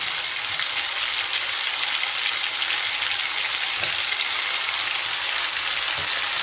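Pork pieces and diced onions sizzling in hot oil in a pot, a steady frying hiss. There are two soft knocks, about three and a half and six seconds in.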